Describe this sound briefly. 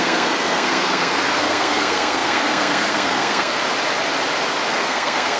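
A steady rushing noise that does not change.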